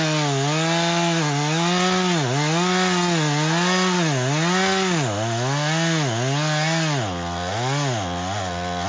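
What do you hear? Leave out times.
Gas chainsaw's two-stroke engine cutting through a log, its speed swinging up and down as the chain bites.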